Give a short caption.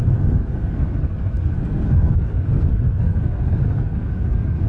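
Low, uneven rumble of a car on the move: road and wind noise.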